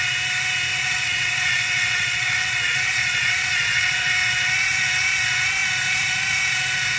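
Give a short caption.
Drill running steadily below full speed, spinning a 3M rubber eraser wheel pressed against a vinyl decal on a jet ski hull. It makes a steady whine that holds its pitch, with the wheel rubbing the decal off.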